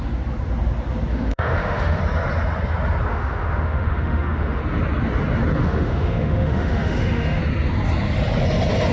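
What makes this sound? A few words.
truck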